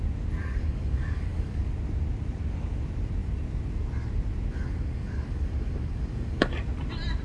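A single sharp crack of a cricket bat striking the ball about six and a half seconds in, the shot that goes for a boundary. It sounds over a steady low rumble and faint distant voices.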